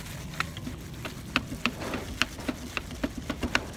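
A series of short, sharp clicks or taps, irregularly spaced at about three or four a second, over a faint low hum.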